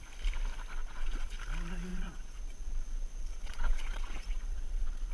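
Shallow river water sloshing and splashing as a musky is waded out and lowered into the water by hand for release, over a low rumble on the microphone. A brief human vocal sound, like a grunt, comes about one and a half seconds in.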